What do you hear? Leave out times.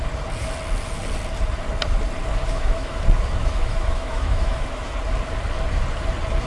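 Wind on the microphone and tyre noise from a bicycle riding along a paved road, with a steady whine throughout.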